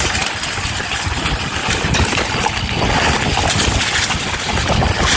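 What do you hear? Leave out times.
Mountain bike riding fast down a dry, leaf-covered dirt trail: tyres rolling over leaves and dirt, with the bike rattling and knocking over bumps and wind on the microphone.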